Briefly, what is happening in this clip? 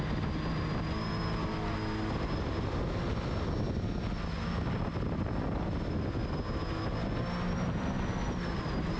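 Supercharged mini jet boat engine running steadily at speed.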